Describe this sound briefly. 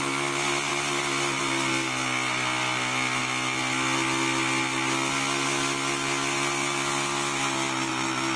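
Honda CT110 postie bike's small single-cylinder four-stroke engine held at high revs through a burnout, spinning the knobby rear tyre against the ground. The revs waver.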